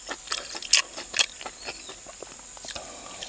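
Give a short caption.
Close-up chewing and mouth sounds of a person eating cooked fish, a steady run of many small clicks and smacks.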